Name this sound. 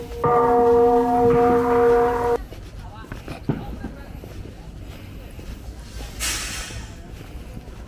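bell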